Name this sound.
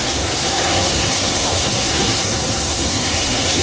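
faucet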